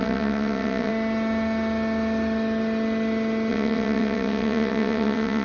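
Hydraulic power unit of a scrap metal shear baler, its electric motor and pump running with a steady, even-pitched hum.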